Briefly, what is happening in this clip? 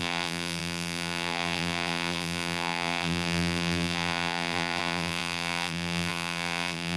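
Belt grinder running with a carbon-steel knife blank pressed against the abrasive belt: a steady grinding hiss over the motor's low hum. The grinding dips briefly a few times as the blank is lifted and repositioned.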